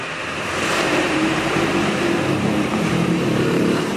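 A motor engine running steadily with a low hum, at about the loudness of the speech around it.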